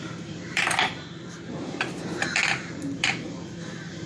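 Fingertips dabbing flour-and-water paste onto a samosa sheet on a wooden board: a scatter of short, sharp clicks and taps, with a quick little cluster about two and a half seconds in.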